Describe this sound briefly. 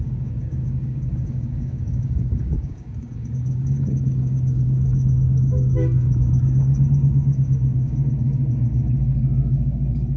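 A motor vehicle engine running with a steady low rumble.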